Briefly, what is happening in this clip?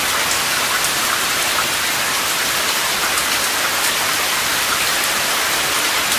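Heavy rain pouring down, a steady dense hiss of drops.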